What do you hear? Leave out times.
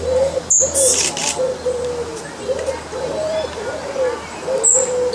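A European robin fledgling gives three short, high-pitched begging squeaks while being fed by the adult. Behind them a pigeon coos steadily in a low, wavering run.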